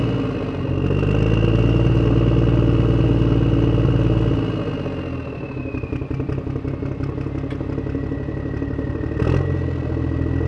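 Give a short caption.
Tractor engine sound running and speeding up and slowing down several times.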